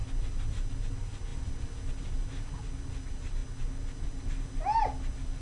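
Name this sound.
animal cry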